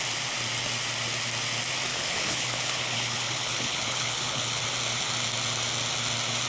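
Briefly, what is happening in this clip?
Tiny blowtorch hissing steadily with its flame on a block of blue cheese.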